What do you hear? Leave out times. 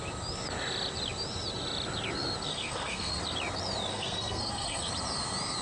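Songbirds chirping, many short rising and falling whistles, faint against a quiet background.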